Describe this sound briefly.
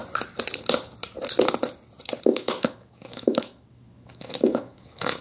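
A small dog gnawing and biting at the neck of a plastic protein-shake bottle, teeth clicking and scraping on the plastic and the bottle crinkling, in irregular bouts with a few short pauses.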